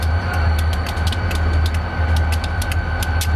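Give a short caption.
Diesel freight locomotives running with their engines at a low, pulsing rumble, a steady high whine over it and frequent sharp clicks throughout.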